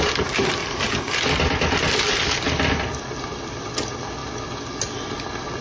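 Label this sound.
parchment paper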